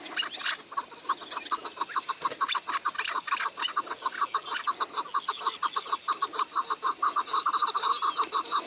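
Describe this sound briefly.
Chukar partridges calling in rapid, repeated clucking series.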